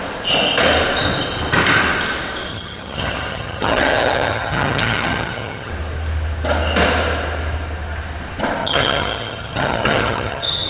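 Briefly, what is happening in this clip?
Racketball rally in an enclosed court: the ball is struck by racquets and smacks off the walls about a dozen times at an uneven pace, each hit sharp and echoing.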